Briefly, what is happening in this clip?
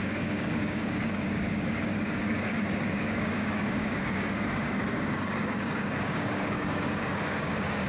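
Versatile 305 tractor's engine pulling a Case IH 8575 big square baler in work: a loud, steady drone of engine and baler machinery.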